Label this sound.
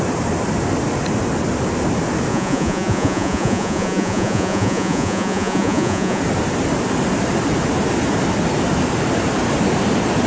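weir overflow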